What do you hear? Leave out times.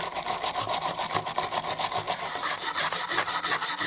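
Hand abrasion of the rusty steel on an old switchblade knife: fast, even back-and-forth scraping strokes, kept up for long stretches.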